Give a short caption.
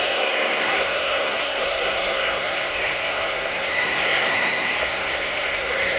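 Hand-held hair dryer blowing steadily over a glass plate to dry a freshly brushed coat of sealer, its rush of air swelling and dipping slightly as it is swept about.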